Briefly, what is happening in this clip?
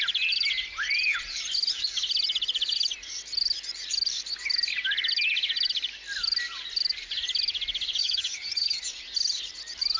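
A chorus of birds singing and calling over steady, evenly repeated insect chirping.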